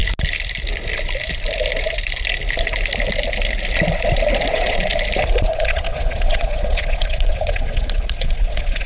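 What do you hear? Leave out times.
Underwater sound picked up by a snorkeler's camera: a steady wash of moving water with bubbling and many scattered sharp clicks.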